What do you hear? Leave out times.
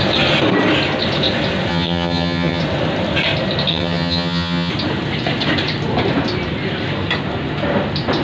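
Stir-frying in a carbon-steel wok over a gas burner: metal ladle and pans clanking against each other over a steady background noise.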